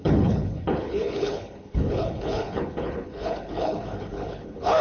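Handheld power drill running into a wooden door frame. It starts suddenly, breaks off for a moment near two seconds, then runs on unevenly.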